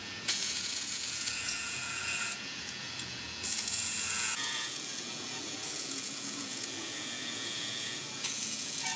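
Stick (arc) welding on a steel rear axle flange: the electrode's arc crackles steadily, breaking off and restarting several times as the welder stops and strikes the arc again.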